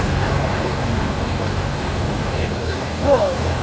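Several Honda Gold Wing touring motorcycles running at low speed, a steady low engine hum, with a brief faint voice about three seconds in.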